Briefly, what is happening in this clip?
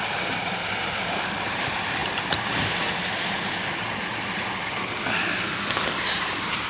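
Steady rush of splashing water from a pond's fountain aerator, with a faint low hum under it.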